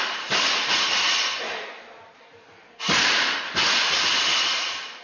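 Loaded barbells dropped onto a concrete floor: four heavy crashes in two pairs about three seconds apart, each followed by a long clattering ring of the plates.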